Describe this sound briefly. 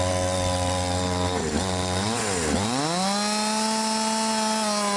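Two-stroke gasoline chainsaw running at high revs while sawing through a large log.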